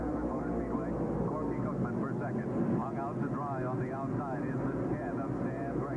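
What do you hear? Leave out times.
A field of modified stock cars running together on the track, many engines droning and wavering in pitch at once, with crowd voices mixed in. It sounds muffled, with nothing in the highs.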